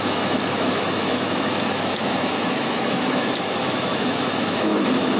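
Metal lathe running slowly with a machine reamer being fed into a one-inch bore, a steady mechanical hum with a few light ticks. A little before the end the sound grows louder and fuller as the reamer cuts.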